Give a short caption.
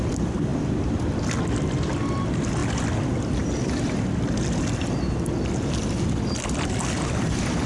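Harbour seawater lapping and splashing against the shore, over a deep steady rumble of wind and sea, with now and then a sharper slap of water.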